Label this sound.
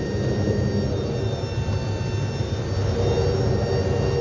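engine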